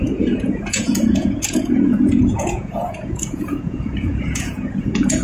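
Several scattered sharp metallic clicks and clinks of carabiners and rope-access hardware being handled at a harness.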